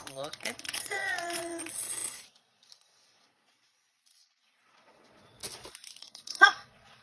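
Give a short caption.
A paper Priority Mail flat rate envelope being torn open and handled, with crinkling packaging as the contents are pulled out.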